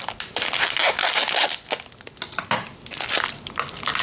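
Plastic zip-top bag crinkling in the hands as it is squeezed and tipped over a bowl to work out the thawed meatless ground inside. The crinkling is dense for the first two seconds, thins out with a few sharp crackles in the middle, and picks up again near the end.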